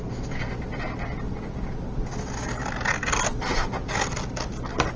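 Scissors cutting through scored cardstock in a run of short snips, more of them in the second half.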